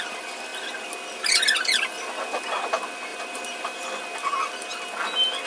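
Soya chaap sticks deep-frying in hot oil in a kadhai: a steady sizzle with a few louder spells of crackling and spattering.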